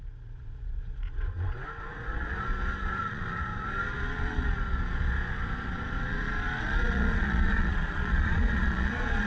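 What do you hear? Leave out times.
Snowmobile engine heard from the rider's seat.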